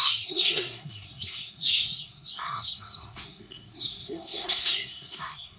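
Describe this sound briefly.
A brood of desi chicks peeping constantly in quick, high cheeps.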